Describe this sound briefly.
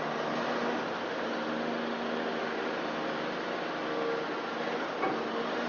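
Caterpillar hydraulic excavator's diesel engine running steadily as the machine swings and digs, with a few short sharp knocks.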